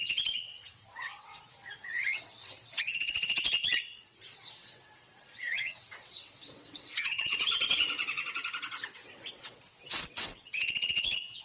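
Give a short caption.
Birds in an aviary calling and singing.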